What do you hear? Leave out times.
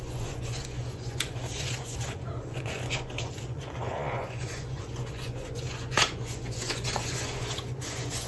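Cardboard gift box being opened and unpacked by hand: the lid and paper insert rustle and scrape.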